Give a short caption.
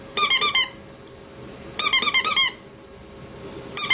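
Rubber squeaky toy squeaked in bursts as a Rhodesian Ridgeback chews on it: more than a dozen short bouts, some a fast run of quick squeaks, others single squeals that bend up and down in pitch.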